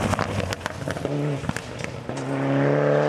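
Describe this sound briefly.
A Mitsubishi Lancer Evolution VI rally car's turbocharged four-cylinder engine at full throttle on gravel stages. It revs up through the gears, with breaks at each shift, over the hiss of tyres and flung gravel. It goes by several times, cut together.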